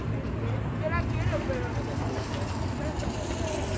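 A steady low rumble with faint voices of people in the background.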